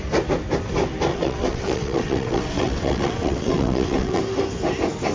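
Steam locomotive chuffing in an even rhythm of about three to four beats a second as it pulls the train along, heard from a passenger car behind it, with the rattle of the cars on the rails.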